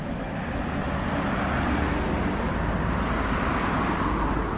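A vehicle passing by on the street, its tyre and engine noise swelling to a peak about two to four seconds in and easing off near the end.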